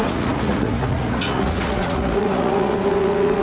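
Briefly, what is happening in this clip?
Mazda RX-8 race car's twin-rotor Renesis rotary engine heard from inside the cabin at racing speed, revs climbing through the gears.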